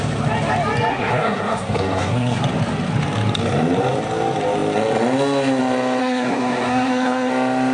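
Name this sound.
fire pump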